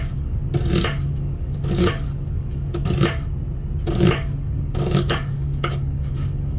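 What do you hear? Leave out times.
Chef's knife slicing a red onion into thin strips on a wooden cutting board.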